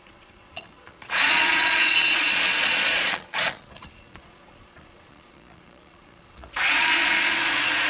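Cordless drill/driver driving screws through a metal drawer-slide bracket into a cabinet panel. It makes two steady runs of about two seconds each, with a short trigger blip just after the first.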